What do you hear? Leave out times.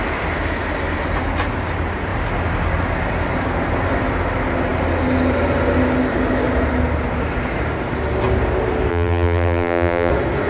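Steady low rumble of motor vehicles, with faint engine tones drifting up and down in pitch and a few faint clicks.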